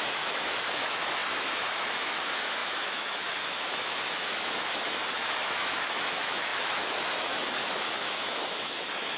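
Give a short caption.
Steady rushing noise of a BMW E36 M3 race car at speed, mostly wind and road noise over the onboard camera's microphone. The engine is heard only faintly, its pitch sliding a little a couple of times.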